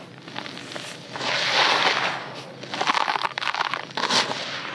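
Dry red dirt crunching and crumbling as hands dig into it and squeeze it in a plastic basin. A swell of gritty rustling comes a little over a second in, then a run of crackles from about three to four and a half seconds in.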